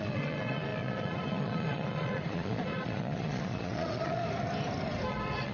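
Car horns honking in celebration in a busy street over traffic rumble and crowd noise. One long steady horn blast fades just after the start, a short one sounds about two and a half seconds in, and another begins near the end.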